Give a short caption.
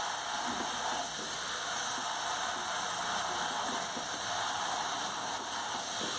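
Chicken pieces with capsicum and onion sizzling steadily in a pan while being stirred with a wooden spatula, with irregular scrapes and knocks of the spatula through the sizzle.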